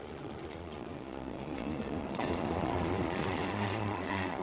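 Vintage diesel railcar (autorail, the 1950 Decauville-built X 2403) passing slowly at close range, its engine humming and its wheels clacking over the rail joints and the level crossing several times.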